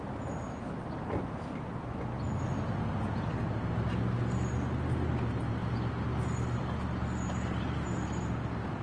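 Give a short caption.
SEPTA electric multiple-unit commuter train approaching on the Northeast Corridor.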